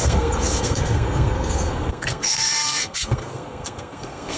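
Small electric screwdriver running in one short whir of under a second, about two seconds in, driving a screw into a laptop's chassis. A light click follows.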